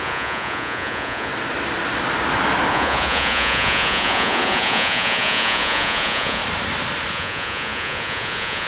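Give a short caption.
Cars driving over a level crossing on a wet road, tyres hissing on the wet asphalt.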